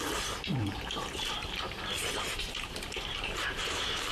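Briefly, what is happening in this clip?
Eating sounds: soup slurped from a bowl and chopsticks clicking against ceramic rice bowls, many short clicks.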